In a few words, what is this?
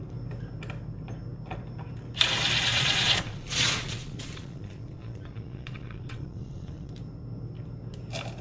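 cordless drill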